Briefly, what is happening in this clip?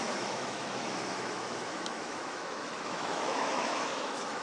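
Road traffic on a city street: cars passing in waves.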